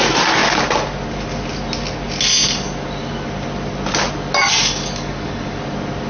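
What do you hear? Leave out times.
Coffee beans being scooped from a bag and poured, rattling and clinking in short scattered bursts.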